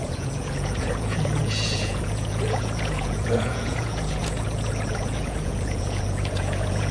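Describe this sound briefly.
Water of a small canal stream running and trickling.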